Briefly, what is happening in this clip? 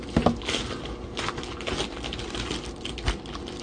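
Sealed foil-wrapped baseball card packs crinkling and rustling as they are handled and shuffled in the hands, with irregular small clicks.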